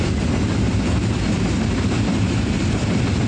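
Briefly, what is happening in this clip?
Freight train of empty flat wagons rolling past behind a diesel locomotive: a loud, steady rumble of wheels on rail, unchanging throughout.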